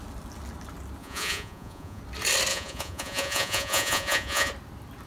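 Ice rattling inside a metal Boston shaker tin against the strainer as the last of a cocktail is shaken out through a fine sieve: a brief rattle, then a quick run of clicking rattles, about five a second, lasting about two seconds.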